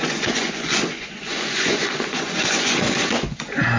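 Rustling and soft clicks of a black fabric mat being rolled up and handled, its strap and buckle knocking. A brief hum near the end.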